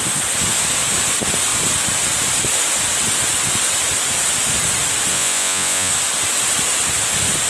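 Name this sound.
waterfall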